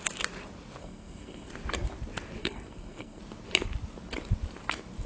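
Biting into a slice of pepperoni pizza, then chewing it, with scattered small wet mouth clicks and soft low thumps.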